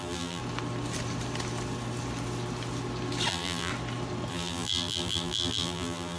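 A small plastic spoon tapping against the rim of a plastic mixing bowl, five quick clicks in about a second, knocking off chili paste, with a soft squish of gloved hands mixing sliced cucumber underneath and a steady low hum throughout.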